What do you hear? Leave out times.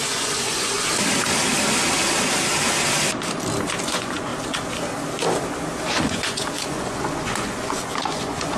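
A tap runs steadily.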